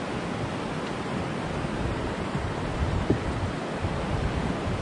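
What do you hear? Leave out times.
Steady rush of a shallow river running over rocks.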